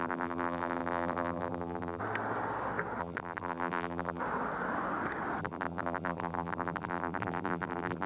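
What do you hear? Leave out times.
Road traffic on a wet road: a steady hiss of tyres and engines from cars and vans close by, with a low engine hum coming and going and a few short clicks.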